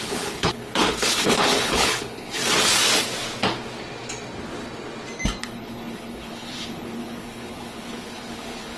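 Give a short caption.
Metal sheet trays of cake pans knocking and scraping as they are slid into a deck oven.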